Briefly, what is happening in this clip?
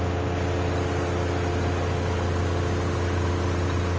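Engine of a 10 gallon-per-minute pressure washer running steadily, a constant low hum with a steady hiss over it.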